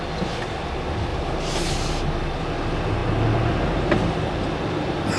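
Truck engine and road noise heard inside a moving lorry's cab: a steady low drone that swells a little past the middle, with a short hiss about one and a half seconds in.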